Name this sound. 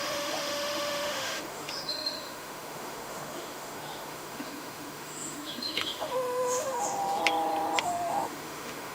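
coop door motor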